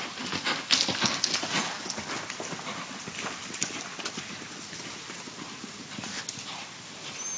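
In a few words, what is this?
horse hooves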